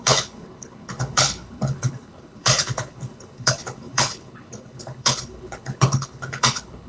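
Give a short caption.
Computer keyboard being typed on.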